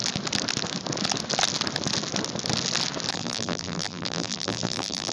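Dog sled runners hissing and crunching over snow as the sled runs at speed, a dense crackly rush with wind buffeting the microphone.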